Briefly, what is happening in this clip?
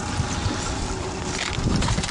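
Honda 30 four-stroke outboard motor running steadily at low trolling speed, with low hull and water rumble.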